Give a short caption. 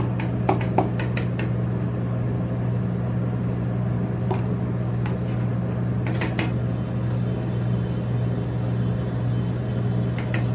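Metal spatulas scraping and tapping on the frozen stainless-steel plate of a rolled-ice-cream machine.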